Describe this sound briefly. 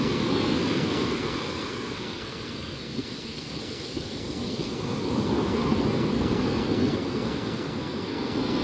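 Sea surf: waves breaking and foam washing up a sandy beach.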